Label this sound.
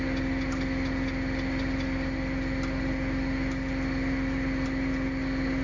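truck engine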